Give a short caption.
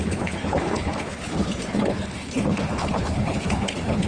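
Heavy thunderstorm rain falling steadily, with rolls of thunder swelling up several times.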